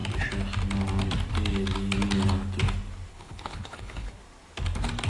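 Computer keyboard typing in quick runs of keystrokes, pausing briefly about four seconds in before starting again.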